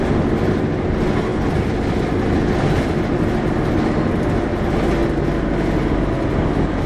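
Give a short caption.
Hino QDG-KV290N1 city bus under way, heard from inside: steady diesel engine and road noise with a faint low hum that shifts a little in pitch.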